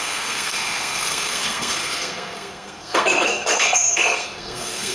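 A steady background hiss, then about three seconds in a quick flurry of ringing clinks and clatters, like hard objects knocking together, lasting about a second and a half.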